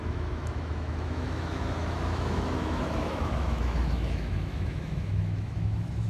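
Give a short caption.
A car driving past.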